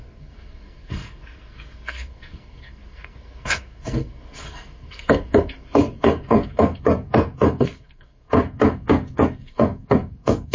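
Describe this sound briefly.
Steel bricklaying trowel scraping and knocking on refractory firebricks and mortar as bricks are laid: scattered scrapes and knocks.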